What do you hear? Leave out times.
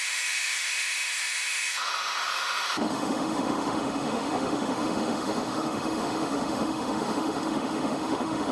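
Milling machine running with an end mill cutting a metal workpiece held in the vise, a steady whirring machine sound.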